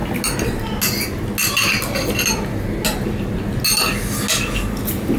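Metal spoons clinking and scraping against ceramic plates and bowls while eating: an irregular run of short clinks, each with a brief high ring.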